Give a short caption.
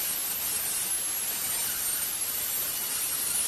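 Power tools grinding metal: a small abrasive disc on a thin spindle grinds the tip of a bullet spinning in a chuck. It makes a steady grinding hiss with a high motor whine that wavers.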